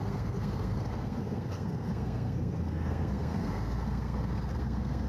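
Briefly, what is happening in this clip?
Passenger motor launch under way, its engine running steadily with wind buffeting the microphone.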